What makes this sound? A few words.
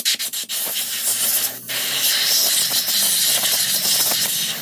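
compressed air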